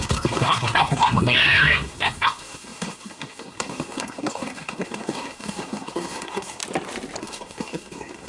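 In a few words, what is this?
puppies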